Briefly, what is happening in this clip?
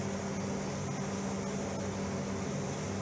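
Paint spray booth ventilation fans running, a loud steady hum with a strong low drone over a wide rush of moving air.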